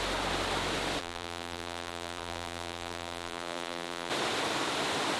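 Waterfall: water pouring over tiered limestone ledges in a steady, even rush.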